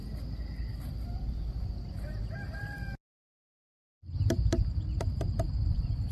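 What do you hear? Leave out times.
Rural outdoor ambience: a steady high insect buzz, with a rooster crowing in the background.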